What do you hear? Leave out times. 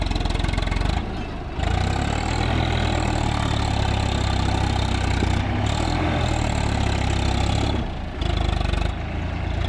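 Swaraj 744 XT tractor's three-cylinder diesel engine running hard as it drives through loose sand and climbs a sandy slope.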